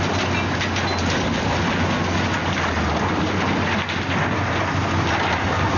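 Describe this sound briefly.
A CAT 963D tracked loader's diesel engine runs under load, with its steel tracks clattering as it works.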